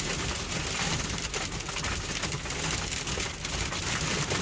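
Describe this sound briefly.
Heavy wind-driven rain and hail pelting a vehicle's windshield and body in a severe thunderstorm: a loud, steady din dotted with many sharp hits.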